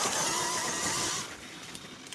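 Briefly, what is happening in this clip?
KTM Freeride E-XC electric enduro bike passing close.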